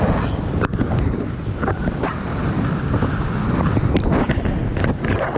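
Airflow rushing over a head-mounted camera's microphone during paraglider flight: loud, gusting wind noise, with a few sharp clicks scattered through it.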